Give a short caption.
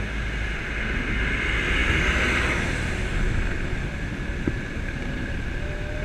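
Kymco Agility 50cc scooter engine running on the move, its pitch slowly rising and falling with speed, under a steady hiss of wind and tyres on a wet road.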